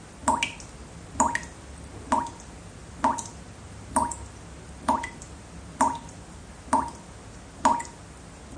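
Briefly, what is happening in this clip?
Dripping tap.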